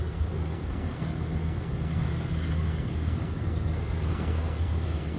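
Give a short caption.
Speedboat engine running at a steady drone while under way, with a rush of wind and water noise over it.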